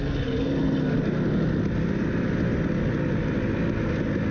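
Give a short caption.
Enduro dirt bike engine ridden hard off-road, its pitch rising and falling over and over as the throttle is opened and closed.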